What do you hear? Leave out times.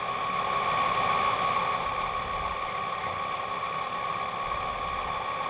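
Mini lathe running at a steady speed with a constant high motor whine, while a cue tip shaper's cutter is worked slowly around the spinning cue tip.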